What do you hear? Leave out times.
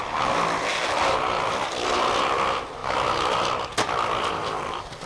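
Skateboard wheels rolling over pavement and sidewalk tiles.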